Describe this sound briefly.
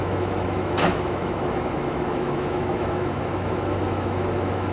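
Steady electric hum inside the cab of a Toei Arakawa Line tram as it moves slowly along the track.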